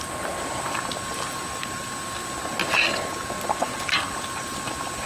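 A metal ladle scooping broth in a steel wok of simmering soup, knocking sharply against the pan twice, about a second and a half apart, over small scattered crackles.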